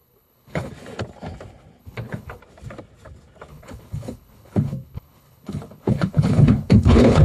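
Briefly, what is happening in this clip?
Knocks, scrapes and rustling from hooking a bungee cord around a large plastic water container to hold it in place.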